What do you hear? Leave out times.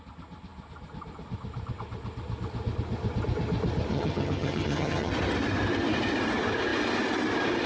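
FS Class E.652 electric locomotive approaching and passing.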